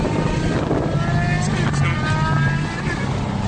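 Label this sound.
car engine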